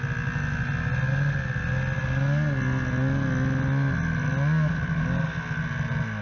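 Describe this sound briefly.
Snowmobile engine running and revving as the sled is driven up a ramp onto a trailer, its pitch rising and falling.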